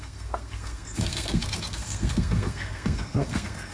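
Footsteps: a run of irregular, soft footfalls starting about a second in and lasting about two seconds, as a person steps out of a camper trailer and walks on grass, over a low steady rumble of wind or handling noise on the microphone.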